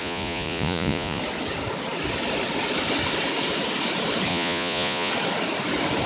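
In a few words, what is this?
wind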